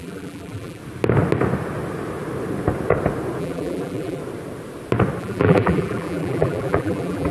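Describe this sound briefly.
Aerial fireworks shells bursting in the distance.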